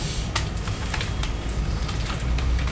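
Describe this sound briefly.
Typing on a computer keyboard: quick, irregular keystroke clicks as a line of code is entered, over a low steady hum.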